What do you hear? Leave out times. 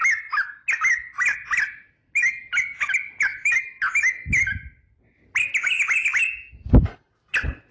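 Yellow-vented bulbul singing in fast, chattering runs of repeated bubbly notes.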